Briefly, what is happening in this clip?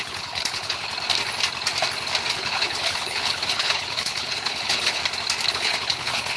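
Old stationary diesel engine with a heavy flywheel running with a steady, rapid beat.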